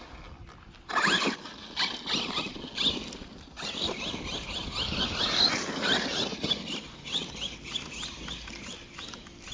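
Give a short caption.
Arrma Kraton 6S brushless electric RC car driving, its motor whining up and down in pitch again and again as it speeds up and slows, with tyre and drivetrain noise underneath.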